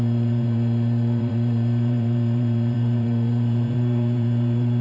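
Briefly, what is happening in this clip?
Brushless electric motor and 11x10 propeller of a Kyosho Spitfire 50 EP RC plane in flight, heard close up from inside the cockpit: a steady, loud buzzing whine.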